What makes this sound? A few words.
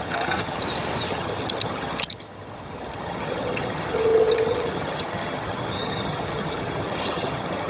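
bird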